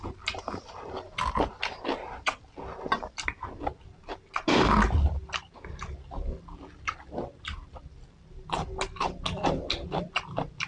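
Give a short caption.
Close-miked chewing of a mouthful of fresh raw herbs and lettuce, a long run of irregular crisp crunches and wet mouth clicks.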